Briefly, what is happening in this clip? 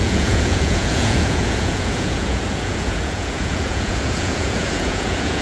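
Steady rush of ocean surf breaking and washing over a rocky shoreline, with some wind noise on the microphone.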